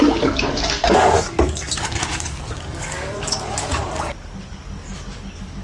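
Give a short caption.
Water splashing and sloshing in a round concrete container as its walls are scrubbed with a brush, with sharp knocks against the concrete.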